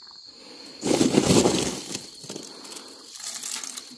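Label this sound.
charcoal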